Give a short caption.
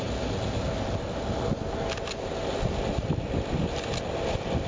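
Wadloper diesel railcars running in the yard during shunting, a steady diesel engine drone.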